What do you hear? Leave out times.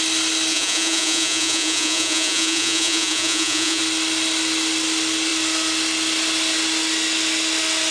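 Wood router on a homemade router-lathe copying rig, running with a steady high whine and hiss as it shapes a stick of hardwood.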